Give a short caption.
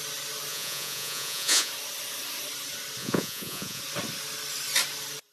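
Steady hiss with a low hum, broken by four sharp knocks as the plastic crates on the wooden pallet are handled.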